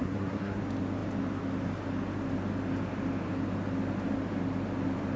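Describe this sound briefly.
Steady low mechanical hum with an even pitch that does not change.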